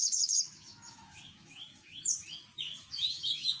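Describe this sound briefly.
A sogok ontong sunbird gives loud, high-pitched chattering calls in repeated bursts of rapid notes.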